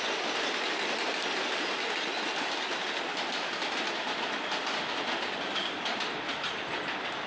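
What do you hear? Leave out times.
New York City Subway R188 train running at speed through an elevated station on steel structure.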